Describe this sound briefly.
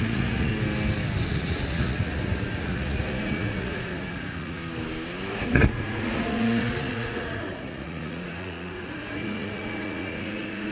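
Jet ski engine running under way, its pitch dropping sharply as the throttle is eased and climbing back as it opens up again, several times over. A few sharp thumps break in over the engine.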